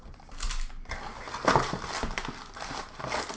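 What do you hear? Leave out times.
Hockey card pack wrappers being torn open and crinkled by hand in irregular rustling bursts.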